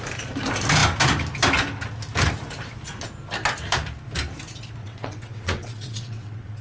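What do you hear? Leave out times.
A storm door and the front door behind it being opened: a series of clicks, knocks and rattles from the latch, handle and door frame.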